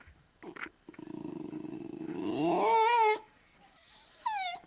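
Dog whining: a long call that starts low and rough and rises into a drawn-out, howling whine, then a shorter high whine that falls in pitch. The dog is worked up by a cat it sees outside the window.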